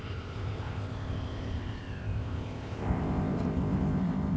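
A high whistle-like tone holds for about two seconds and then slides down in pitch. About three seconds in, the crane truck's diesel engine comes up louder and runs with a steady low hum.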